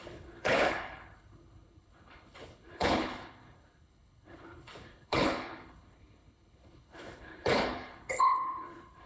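Sneakered feet landing on a hardwood floor from jump squats: four hard thuds about two seconds apart, each ringing briefly in the small room. Just after the fourth landing a short steady tone sounds, and the jumping stops.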